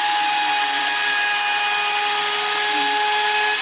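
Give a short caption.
A Shapeoko CNC router's spindle running at a steady high whine while its bit surfaces an MDF spoil board, with a hissing cutting noise under the tone. A few times the pitch shifts briefly and the level dips for a moment.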